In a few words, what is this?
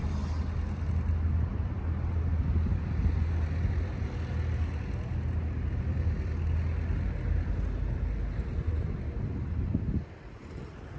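traffic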